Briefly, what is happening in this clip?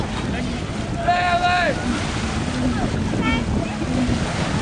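Wind buffeting the microphone over small waves washing onto a sandy beach.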